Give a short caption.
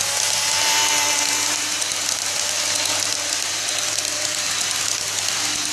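N-gauge model electric trains running on the layout track: a steady rattling hiss of wheels on rail, with a faint motor whine that glides in pitch now and then.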